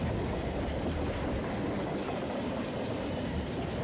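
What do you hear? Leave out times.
Container wagons of a freight train rolling past close by, wheels clattering steadily over the rail joints with a high thin wheel squeal at times.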